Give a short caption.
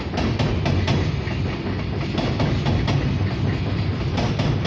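Loaded coal hopper cars of a long freight train rolling past over a girder bridge: steel wheels clicking over the rail joints in a steady clickety-clack above a continuous rumble that swells and eases as the cars go by.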